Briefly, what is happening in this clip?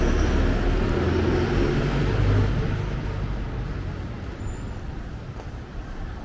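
A motor vehicle driving past on a city street.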